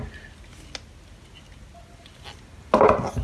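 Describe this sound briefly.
A Blue Snowball iCE microphone and its small tripod stand knocking against a desk while being handled.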